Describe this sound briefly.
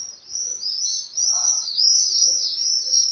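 A flock of small birds chirping in a dense, rapid, high-pitched chorus, in two long bouts with a lull between them.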